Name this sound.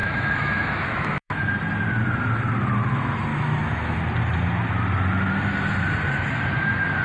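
siren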